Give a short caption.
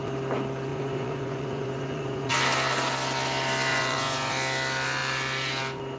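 Table saw running steadily with its motor hum.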